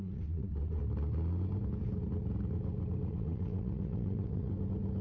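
Ford 250 crossflow straight-six running loud at the exhaust tailpipe. The revs fall over the first second or two and then settle into a steady run. It is fed by a four-barrel carburettor that is still a bit too large for the engine.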